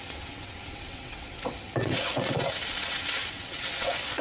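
Spinach and tikka masala paste frying in a non-stick pan: a faint steady sizzle that turns suddenly loud about two seconds in, as squeezed-out defrosted spinach meets the hot pan. A wooden spoon stirs through it, with a few short knocks against the pan.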